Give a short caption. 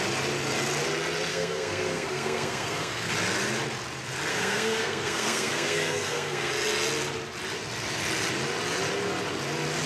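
Demolition derby cars' engines revving hard together, their pitch rising and falling over and over as the drivers accelerate and back off.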